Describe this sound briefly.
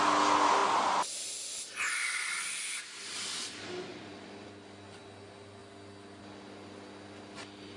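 Routech Oikos CNC beam-processing centre.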